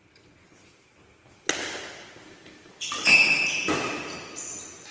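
Badminton rally: sharp racket strikes on a shuttlecock echoing in a large hall, the first about a third of the way in, then a louder run of hits and court noise from about three seconds.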